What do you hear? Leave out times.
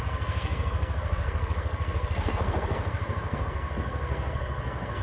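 An engine running steadily, its low, even, rapid beat throughout, with a few brief scrapes and taps of trowels working wet mortar.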